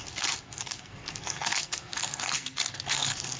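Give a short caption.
Clear plastic garment packets crinkling and rustling as they are handled and unfolded, in quick irregular bursts.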